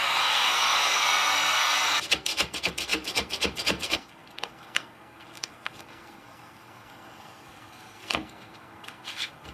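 A heat gun is switched on: its fan whines up in pitch as it spins up and blows steadily, then it cuts off about two seconds in. Then a hand scraper scrapes the heat-softened pad off the bottom of a planter saucer in quick strokes, with a few scattered knocks, and there is more scraping near the end.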